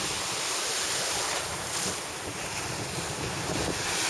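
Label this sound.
ocean waves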